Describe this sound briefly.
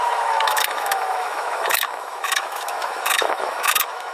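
Cordless drill running with a steady whine as a twist bit bores into a wooden board.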